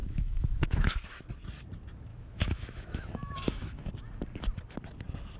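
Fingers handling the camera right at its microphone: irregular clicks, taps and scrapes over a low rumble.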